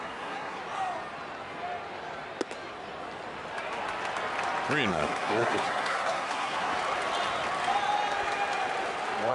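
Ballpark crowd murmur with one sharp pop about two and a half seconds in: a 95 mph four-seam fastball smacking into the catcher's mitt for ball three. Afterwards the crowd grows louder, with voices shouting from the stands.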